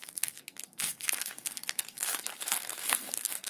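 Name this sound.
foil wrapper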